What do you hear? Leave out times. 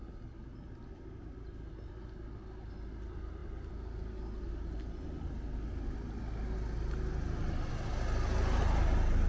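Road traffic.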